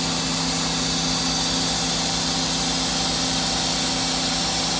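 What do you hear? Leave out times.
Miyano BND-34S3L CNC lathe standing powered up and idling with a steady machine hum.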